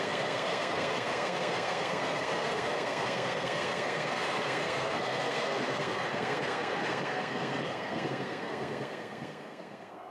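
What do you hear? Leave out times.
Freight train hauled by an EH500 electric locomotive passing with a long string of tank cars.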